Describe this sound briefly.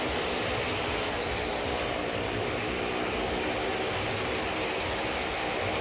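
Loud, steady din of running machinery, with a low engine-like drone under a dense noisy wash that holds level throughout.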